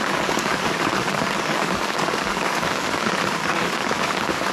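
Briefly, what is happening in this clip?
Steady rain, a dense even patter of many drops at a constant level.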